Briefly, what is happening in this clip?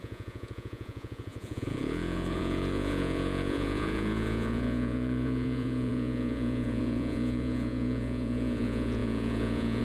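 Suzuki GSX-S125's 125 cc single-cylinder four-stroke engine running under load up a steep climb.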